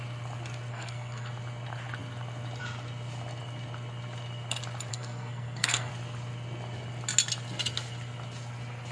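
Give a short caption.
A metal ladle clinking against a metal pot and clam shells as it stirs and scoops clam soup: a few scattered short clinks.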